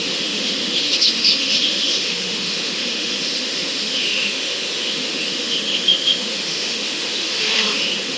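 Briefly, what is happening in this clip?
Outdoor bush ambience: many short, high bird chirps and twitters scattered throughout over a steady high background hiss.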